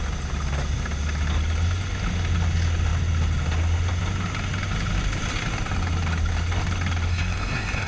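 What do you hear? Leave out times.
Studebaker M29C Weasel's six-cylinder engine running steadily as the tracked vehicle drives, a low, even hum.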